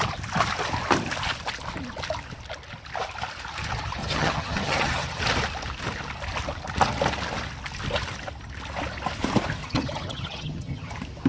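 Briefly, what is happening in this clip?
Water splashing and sloshing in irregular bouts as two dogs wade and paw about in a shallow plastic kiddie pool.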